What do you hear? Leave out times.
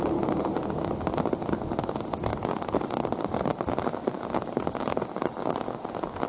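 Steady rain pattering, a dense spray of fine drop ticks.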